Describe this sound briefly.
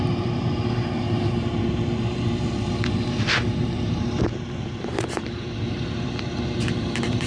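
Steady drone of heavy diesel machinery running in a field: a forage harvester loading chopped grass into KamAZ trucks.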